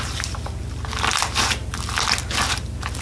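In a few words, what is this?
slime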